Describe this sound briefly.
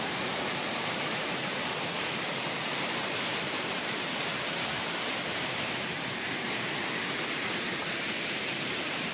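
Steady, loud rush of water, like heavy rain or a torrent.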